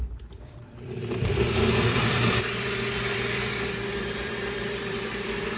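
Countertop blender motor running steadily, a loud whir with a high whine, blending a cream sauce with onion and garlic that had not fully blended down. It starts about a second in, after a few knocks.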